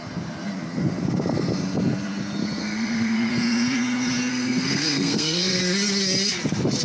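Distant motocross bike engine accelerating, its note rising in several steps before it breaks off about six and a half seconds in. Gusty rumbling wind noise on the microphone comes and goes around it.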